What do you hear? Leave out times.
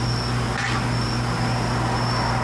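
Steady background noise: a continuous high-pitched tone over a low steady hum.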